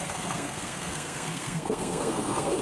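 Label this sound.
stream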